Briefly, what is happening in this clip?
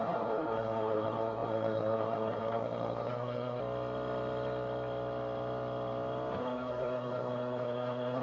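Small outboard motor running steadily under way.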